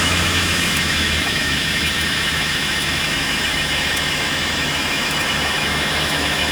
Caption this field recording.
Insects sound, Cicadas sound, Beside the mountain road, Traffic Sound, Very Hot weather, Zoom H2n MS+XY